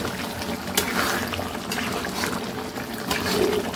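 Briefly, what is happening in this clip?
Chicken curry gravy with gongura bubbling in a kadai while a spatula stirs it, scraping against the pan every so often.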